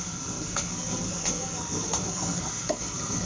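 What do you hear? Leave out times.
Butcher's blade striking a wooden chopping block as beef is cut.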